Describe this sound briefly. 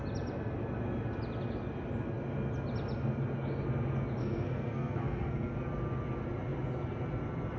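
Twin-engine jet airliner passing overhead at height: a steady rumble of jet engine noise that slowly grows louder, with a faint whine gliding slowly downward in pitch.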